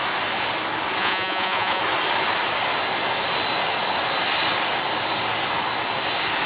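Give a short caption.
Boeing 747-400's four jet engines running at taxi power as the jumbo jet taxis and turns. The jet noise is steady.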